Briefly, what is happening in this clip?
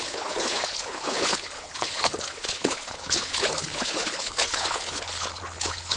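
Feet wading through a shallow, muddy stream, the water sloshing and splashing irregularly with each step.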